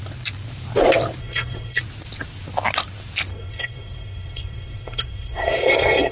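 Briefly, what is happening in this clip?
Close-up eating sounds of fried tilapia: crunching, chewing and biting, with many small clicks and smacks.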